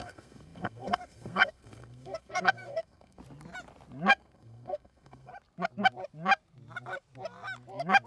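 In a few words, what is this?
goose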